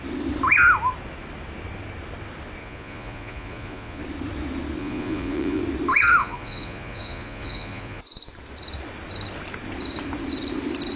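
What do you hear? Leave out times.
Added background nature recording.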